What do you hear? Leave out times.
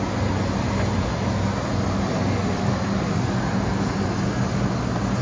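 Steady machinery noise: a constant hum of a few low tones under a broad hiss, unchanging throughout.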